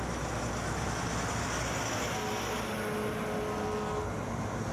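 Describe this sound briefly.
Heavy diesel trucks passing one after another at low speed, engines running with a steady low rumble over tyre noise.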